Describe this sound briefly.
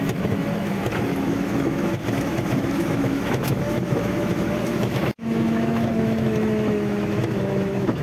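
JCB 3DX backhoe loader's diesel engine running while the machine drives over rough ground, heard from inside the cab. The engine speed rises and falls, with frequent rattles and knocks.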